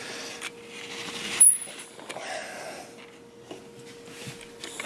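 Hole saw turned by hand, its teeth rasping and scraping into drywall in uneven strokes, with one sharp click about one and a half seconds in.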